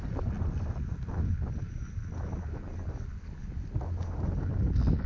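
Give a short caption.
Wind buffeting the camera microphone on an open chairlift: a low, uneven rumble that swells and dips.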